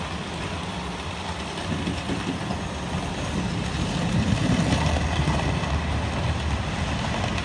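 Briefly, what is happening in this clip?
OO gauge model train, a Gresley A4 locomotive hauling a rake of coaches, running over the layout's track with a steady low rumble of motor and wheels on rail.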